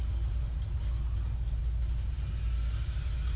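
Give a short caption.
HO-scale model trains and slot cars running on a layout: a loud, steady low rumble.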